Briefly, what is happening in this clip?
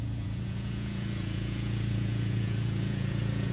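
Craftsman T210 riding mower's engine running steadily while the mower is test-driven after a drive-belt replacement, with the cutting deck removed so no blades are turning; it gets louder as it comes closer.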